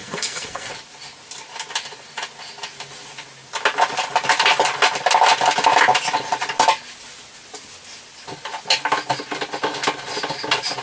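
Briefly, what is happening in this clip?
Light clicks, taps and rubbing as a wall light fixture and its wired connections are handled and positioned.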